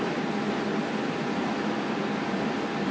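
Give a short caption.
A fan motor running steadily: an even whirring hum with a constant high whine over it.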